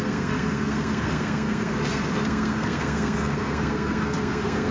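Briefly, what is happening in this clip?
Steady cabin drone inside an Airbus A320-214, from its CFM56 engines and airflow.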